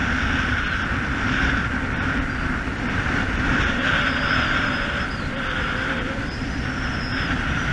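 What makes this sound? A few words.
ambient noise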